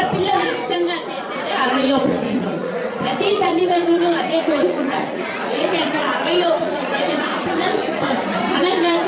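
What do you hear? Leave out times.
A woman speaking into a handheld microphone, her voice carrying in a large hall, with background chatter underneath.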